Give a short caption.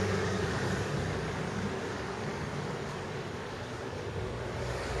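Motor vehicles passing close by on the street.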